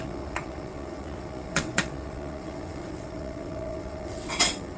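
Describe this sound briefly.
Wooden spoon knocking and scraping against a bowl and a large metal stockpot as tomato paste is spooned in. There are several sharp clacks.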